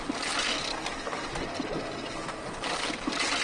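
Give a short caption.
Printer mechanism recorded close up, running with a steady whir.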